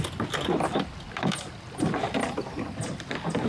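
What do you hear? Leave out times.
Tucktec folding kayak being taken down and folded by hand: its plastic hull sheet flexes, rubs and knocks, with repeated clicks and rattles as the fasteners are unclipped.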